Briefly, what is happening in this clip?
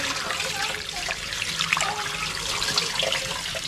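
Kitchen scissors snipping the sharp spiny fins off a grouper, a series of separate sharp clicks.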